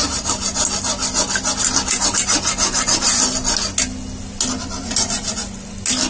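Wire-mesh skimmer swirling hot oil in a kadai around frying gulab jamun, rasping against the metal pan in a quick rhythm of about three strokes a second. After about four seconds it slows to a few separate scrapes.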